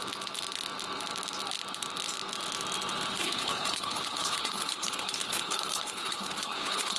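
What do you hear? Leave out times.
Charcoal forge fire under a forced-air blast, crackling densely with a steady hum from the air blower.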